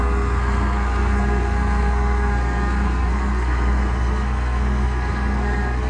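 John Deere 7720 combine's diesel engine running steadily as the combine is driven and turned around.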